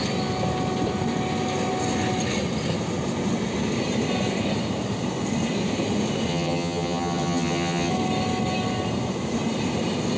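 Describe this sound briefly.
Empty BLC container flat wagons of a long freight train rolling past close by: a steady rumble of steel wheels on rail with a faint clickety-clack.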